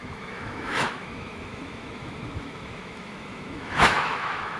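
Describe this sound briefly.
Outdoor ride audio played back several times faster than real.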